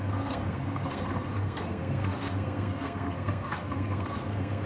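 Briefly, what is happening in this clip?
Stand mixer running, its dough hook kneading soft pandan bread dough in a steel bowl.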